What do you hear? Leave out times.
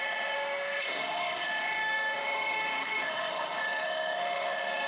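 Nicco NSG-6H automatic surface grinder running.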